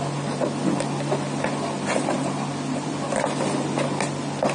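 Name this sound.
plastic pipe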